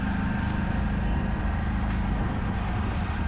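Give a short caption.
Engine of a slow-moving vehicle running steadily, heard from on board, with the traffic of a busy city street and people's voices around it.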